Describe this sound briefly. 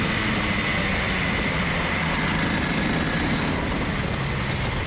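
Rotax Max two-stroke kart engine coming off the throttle.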